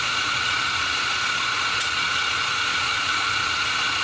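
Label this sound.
milling machine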